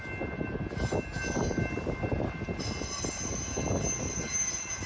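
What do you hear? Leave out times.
Comeng electric suburban train approaching and running into the platform, its wheels and motors giving a continuous rumble.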